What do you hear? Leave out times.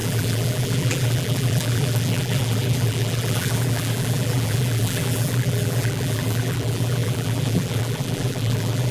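Sliced duck meat and potatoes sizzling in a frying pan while being stirred and turned, over a steady low hum.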